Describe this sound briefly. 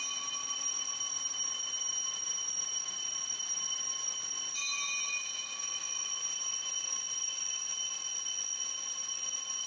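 Altar bell rung at the elevation of the consecrated chalice.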